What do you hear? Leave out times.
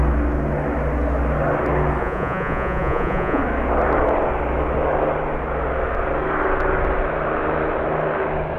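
Avro Lancaster's four Rolls-Royce Merlin V12 engines droning steadily as the propeller-driven bomber flies past low overhead.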